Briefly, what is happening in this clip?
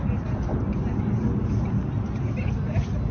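Steady low rumble of road traffic in the open air, with faint voices.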